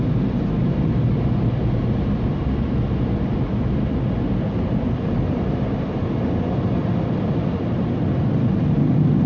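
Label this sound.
air blower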